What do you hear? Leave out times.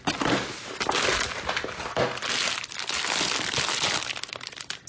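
Plastic packaging crinkling and rustling as a bundle of small plastic bags of diamond painting drills and a large kit sheet are handled and turned over. There are a few sharper crackles.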